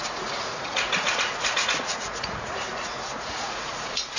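A small brush scrubbing a metal filter element from an ASh-82T radial aircraft engine, irregular scratchy brushing strokes, with a sharp click near the end.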